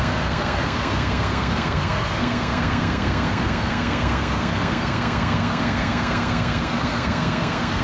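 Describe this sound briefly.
Steady machine noise, like a fan or motor running.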